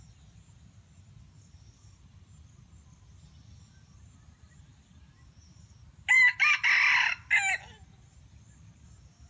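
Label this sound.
rooster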